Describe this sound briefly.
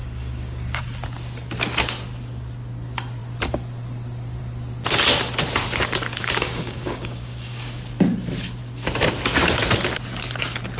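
Paper takeaway bag rustling and crinkling as it is opened and the wrapped food inside is handled, in short bursts with scattered clicks between. A steady low hum runs underneath.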